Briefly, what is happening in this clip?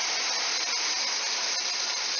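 Pontiac Firebird's carbureted engine running steadily at an even speed, running pretty good.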